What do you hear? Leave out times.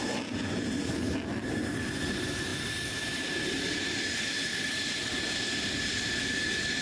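F-16 fighter's jet engine running as the jet taxis in: a steady high turbine whine throughout.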